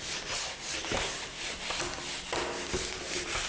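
A whiteboard duster being rubbed over a whiteboard in repeated back-and-forth wiping strokes, erasing marker writing, with a few light knocks against the board.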